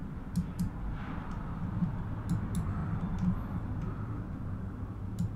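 Computer mouse clicking a few times, some clicks in quick pairs, over a low steady hum.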